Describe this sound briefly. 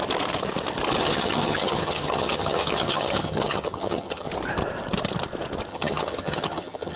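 A keepnet full of live fish being handled and emptied.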